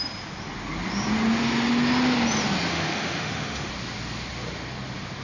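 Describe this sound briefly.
Street traffic noise.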